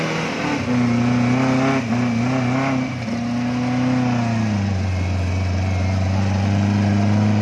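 Off-road jeep engine held at high revs as it claws up a loose, dusty slope on a pulling cable, its wheels slipping in the dust. The engine note wavers for a few seconds, then drops lower about four and a half seconds in and holds steady.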